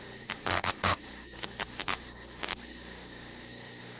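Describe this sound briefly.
Steady electrical mains hum, broken by a handful of short knocks and rustles as the paper worksheet is handled and shifted under a pen.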